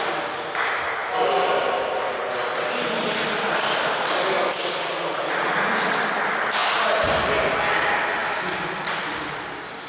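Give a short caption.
Table tennis ball struck back and forth in a rally: a quick run of sharp clicks of the ball on rubber bats and the table, echoing in a large hall.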